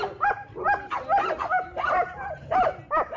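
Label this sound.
dog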